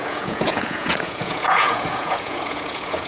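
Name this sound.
spoon stirring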